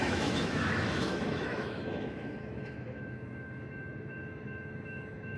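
The last cars of a double-stack intermodal container train rumble over the crossing. The rumble fades about one and a half seconds in as the train clears. A crossing signal bell keeps ringing steadily over the fading sound of the departing train.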